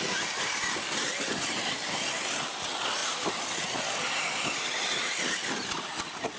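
Radio-controlled model cars racing around the track: a steady motor noise with a few sharp clicks.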